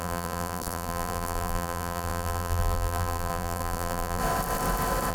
study of abandoned railway bridge over the highway. contact microphones on the rails and electromagnetic antenna Priezor for the electro field